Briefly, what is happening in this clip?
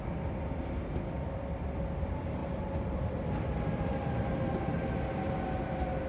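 Newag Impuls 2 electric multiple units rolling slowly into a station: a steady electric whine from the traction drive, several tones together that slowly fall in pitch as the trains slow, over a low rumble of wheels on rail.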